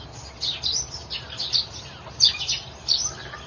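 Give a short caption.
Birds chirping.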